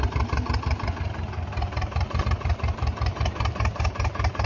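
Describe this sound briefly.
A 1972 T-25 tractor's two-cylinder air-cooled diesel engine runs steadily with a rapid, even chug while pulling a disc harrow through the soil.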